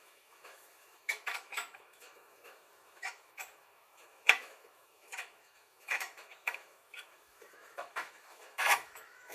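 Irregular clicks and knocks of hard metal and plastic parts being handled as a geared motor and its bracket are fitted onto an aluminium extrusion frame, about a dozen in all, the loudest about four seconds in and another near the end.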